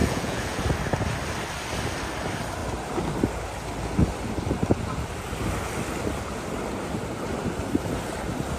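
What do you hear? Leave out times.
Wind buffeting the microphone in irregular gusts over the rush and splash of water alongside a moving boat.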